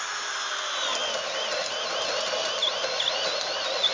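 Hercules brushless hammer drill in low gear boring a 2 9/16-inch self-feed bit into wood: a steady motor whine that sags slightly about half a second in, then dips again and again in the second half as the bit bites in under load.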